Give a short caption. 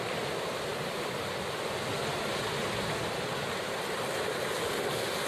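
Sea swell surging and breaking against rock in a narrow channel, with wind buffeting the microphone.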